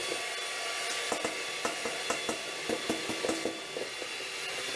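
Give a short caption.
Electric hand mixer running steadily with a thin motor whine, its beaters whipping eggs and sugar in a bowl, with a grainier churning sound that swells and fades several times.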